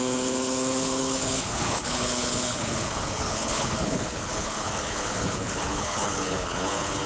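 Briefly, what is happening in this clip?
Two-stroke engine of a 2011 KTM 250 XC enduro bike under hard acceleration, its pitch climbing through each gear and dropping at each upshift, again and again.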